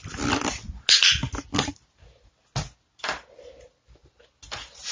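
Handling noise: rustling and sharp clicks, the loudest about a second in, then a few faint scattered ticks.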